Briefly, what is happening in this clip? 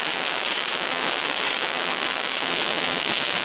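Merlin model gas-turbine jet engine running on a test stand: a loud, steady rush of jet noise.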